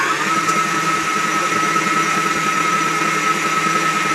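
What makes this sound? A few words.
hand mixer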